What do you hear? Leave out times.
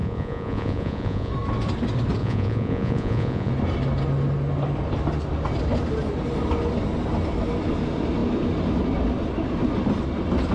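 A vintage Manx Electric Railway electric tramcar running along narrow-gauge track, heard from aboard: a steady rumble of wheels on rails.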